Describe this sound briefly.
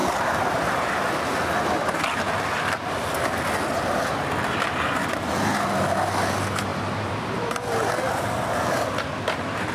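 Skateboard wheels rolling on hard pavement, with several sharp clacks of the board hitting the ground through tricks and landings.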